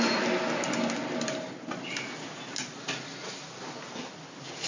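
Metal lathe winding down after a spring cut: the running sound and its gear whine sink in pitch and fade over the first two seconds, then a few light clicks and ticks as the chuck coasts.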